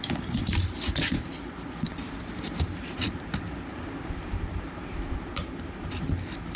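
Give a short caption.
Irregular clicks, taps and short scrapes of a small screwdriver and stiff wires being worked into terminal connectors while wiring a relay.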